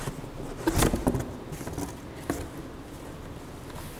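Cardboard box flaps being pulled open and handled: scraping and rustling of cardboard, busiest about a second in, with another sharp knock at about two and a half seconds.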